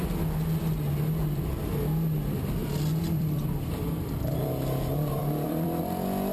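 Opel Manta rally car's engine running hard, its revs rising and falling.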